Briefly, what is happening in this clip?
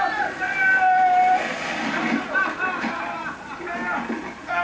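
People shouting and yelling.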